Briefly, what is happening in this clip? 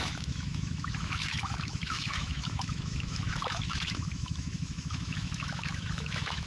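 Shallow muddy water trickling and splashing as a fishing net is hauled and gathered out of it, with scattered short splashes and slaps over a steady low rumble.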